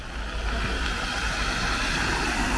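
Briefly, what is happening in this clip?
A vehicle passing on the street.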